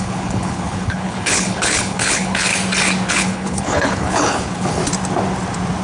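Six quick scraping strokes, about three a second, over the red-hot riveted joint of a pair of forged steel hot fitting tongs, followed by a few light metal clicks and scrapes as the tongs are worked open and closed. The joint is heated so that it will loosen and move freely.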